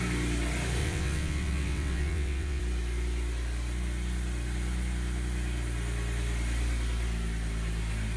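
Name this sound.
car engine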